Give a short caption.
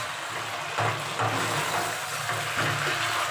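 A spatula stirring chunks of mutton and potatoes in spiced gravy in a pressure cooker, scraping and knocking against the pot with a steady sizzle of frying underneath.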